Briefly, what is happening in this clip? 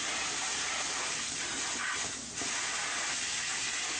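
Tile-and-grout cleaning wand spraying pressurised water onto the tile and sucking it back up through the vacuum hose: a steady, loud hiss that dips briefly a few times.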